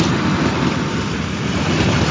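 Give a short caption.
Diesel-hauled passenger train passing close by.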